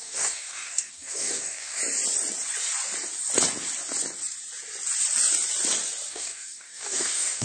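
Footsteps and the rustle of leaves and palm fronds brushing past while walking through thick vegetation, irregular and uneven, over a steady high hiss.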